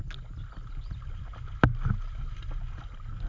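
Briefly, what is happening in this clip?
A dog wading through a shallow stream, water sloshing around its legs over the steady babble of the flowing water.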